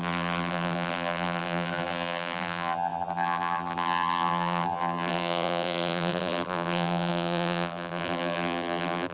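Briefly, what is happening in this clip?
Historic rally cars, a Ford Escort among them, driven hard past one after another. The engines rev high, their pitch climbing and dropping with each gear change and each lift for the bends.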